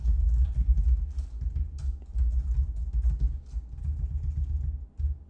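Fast typing on a computer keyboard: a quick run of keystrokes that thins out and stops shortly before the end.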